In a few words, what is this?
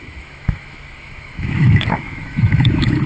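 underwater swimming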